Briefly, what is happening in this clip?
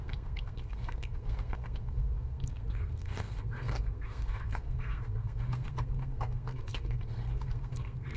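A metal spoon clicks and scrapes in a glass cup while ice cream is scooped, in sharp separate clinks.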